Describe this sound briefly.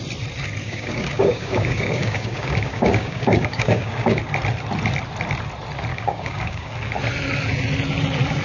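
Motorised Lego trains running past on plastic track: a steady motor whine.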